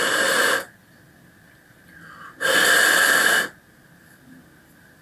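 A person blowing out hard, two long breaths of about a second each, some three seconds apart, with a faint in-breath just before the second.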